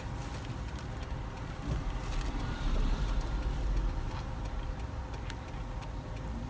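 Car-cabin engine and road rumble with a steady ticking like a turn-signal indicator; the rumble swells around the middle. A baby monkey gives two short, falling squeaks right at the start.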